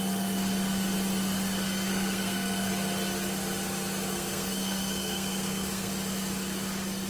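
Steady mechanical hum with a constant low tone as the Boeing 747's nose cargo door is driven closed by its powered drive.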